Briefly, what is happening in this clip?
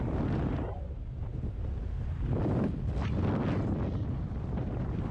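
Rushing airflow of fast speedflying flight buffeting the microphone.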